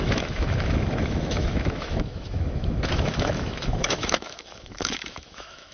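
Mountain bike crash heard through a helmet camera: wind and trail noise rush over the microphone with a few hard knocks and crashing as the rider tumbles. The noise dies down near the end, then cuts off.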